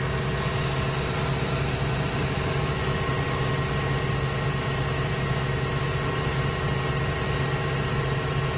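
Mitsubishi S12R-PTA V12 turbocharged diesel engine of a generator set running steadily at its 1500 rpm governed speed. Its pitch starts to drop slightly near the end.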